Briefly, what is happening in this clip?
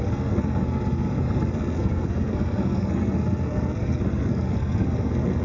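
Steady low drone of a motorboat engine running, heard from on board.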